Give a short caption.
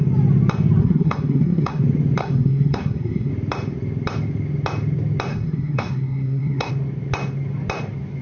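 Ball-peen hammer tapping an 8 mm bolt used as a drift, driving a new valve guide into a Yamaha Mio J cylinder head.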